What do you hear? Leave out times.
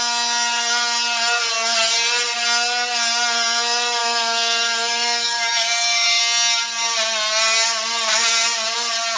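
Oscillating multi-tool with a plunge blade cutting a groove through glued-down hardwood floorboards along the seam between planks.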